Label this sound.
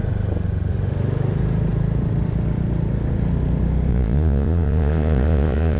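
scooter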